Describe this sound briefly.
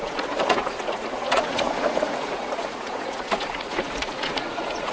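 Fast-forwarded outdoor ambience.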